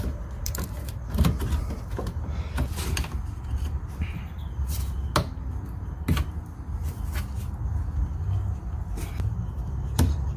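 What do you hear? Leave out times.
Scattered small clicks and clinks of hand tools and plastic line fittings as a quick-connect emissions line is pried and unclipped under a car, over a low steady hum.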